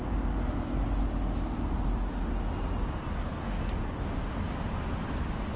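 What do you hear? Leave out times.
Steady road traffic noise, a dense low rumble of cars on the road and the elevated expressway overhead.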